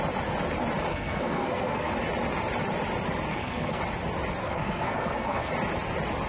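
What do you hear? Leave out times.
A passenger train of red-and-grey LHB coaches passing close by on the adjacent track, heard from the doorway of another moving train.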